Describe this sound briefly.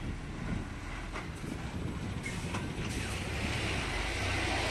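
Road traffic: heavy lorries passing, with engine rumble and tyre noise.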